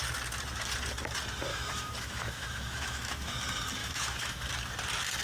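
An engine running in the boat's engine room with a steady low hum, and a few scattered clicks and light knocks over it.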